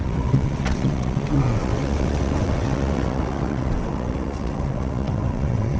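Steady low rumble of a boat's motor running, with a faint steady hum above it and a few small clicks.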